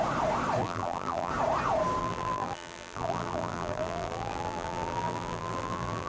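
Emergency-vehicle siren in a fast up-and-down wail, about two cycles a second; after a brief break about two and a half seconds in, it returns as one slow rising wail.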